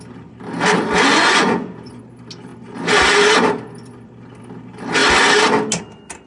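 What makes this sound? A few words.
tractor engine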